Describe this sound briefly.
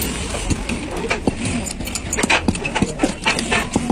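Irregular metallic clicks and taps of a screwdriver and a bent steel rod working against the metal end housing of a dismantled truck generator.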